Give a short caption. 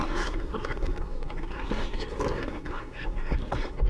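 Ducks quacking, with scattered knocks and clicks of a wicker basket and footsteps on wooden deck boards.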